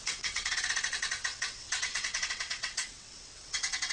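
An old door creaking on its hinges as it is slowly swung, a rapid ratcheting creak in two long stretches with a pause of about a second and a half between them.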